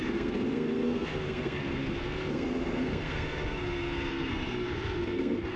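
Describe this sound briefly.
MC250 dirt bike engine running under the rider, its revs rising and falling over and over with the throttle on slow trail riding. Wind rush on the uncovered microphone runs underneath.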